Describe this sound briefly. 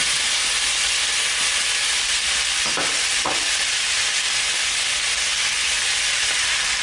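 Strips of skirt steak and sliced vegetables sizzling in hot oil in a nonstick wok.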